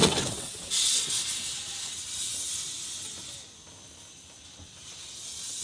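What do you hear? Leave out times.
Small narrow-gauge steam tank locomotive hissing steam.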